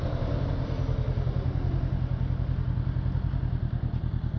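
Honda CB500F's parallel-twin engine running steadily at low revs with an even, throbbing beat as the motorcycle rolls slowly along.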